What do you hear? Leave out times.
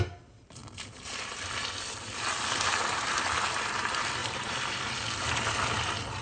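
Boiling water poured into a stainless steel sink onto a polyester jacket.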